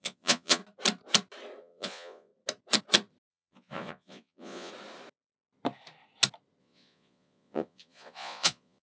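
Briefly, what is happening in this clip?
Small magnet balls clicking as they snap onto one another, in irregular runs of sharp clicks. Denser rattling comes when several balls are shuffled at once.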